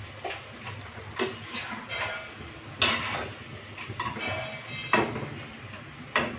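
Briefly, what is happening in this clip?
Steel spoon knocking and scraping against a kadai as thekua are turned in hot oil, about five sharp clinks over the steady sizzle of deep-frying.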